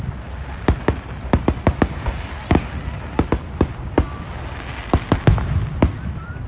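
Aerial fireworks shells bursting overhead: about fifteen sharp bangs at an irregular pace, some coming two or three in quick succession.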